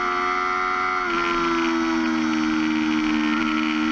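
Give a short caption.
2005 Yamaha R6's 600 cc inline-four running at high revs on track, its pitch climbing through the gears with sharp drops at each change.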